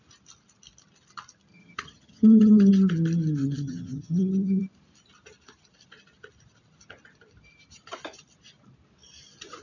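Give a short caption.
A cloth rubbing and scraping over the skin as a dried face mask is wiped off, in faint scattered strokes.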